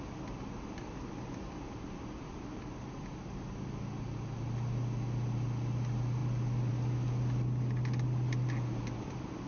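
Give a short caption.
Car engine and exhaust droning steadily while driving, heard from inside the cabin over tyre and wind noise.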